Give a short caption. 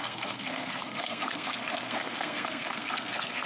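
Wire whisk beating a thick powdered-sugar glaze in a plastic mixing bowl: a quick, steady run of scraping and clicking as the wires strike the bowl.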